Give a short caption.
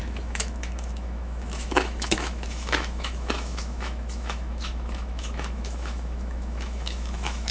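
Someone chewing food close to the microphone: a scatter of short, irregular mouth clicks and small crackles over a steady low hum.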